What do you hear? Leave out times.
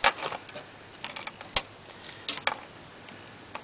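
Raccoon shifting about and feeding in a wire cage trap: irregular sharp clicks and ticks.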